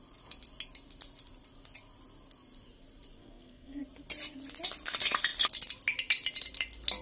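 Whole spices (bay leaves, cloves, cinnamon) sizzling and crackling softly in hot oil and ghee in a metal kadai. About four seconds in, a steel spatula starts clattering and scraping against the pan in a fast run of sharp strikes as the spices are stirred.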